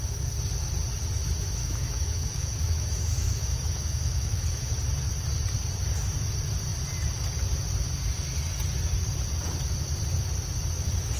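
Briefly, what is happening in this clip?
Steady insect chorus, an even high-pitched drone, over a constant low rumble.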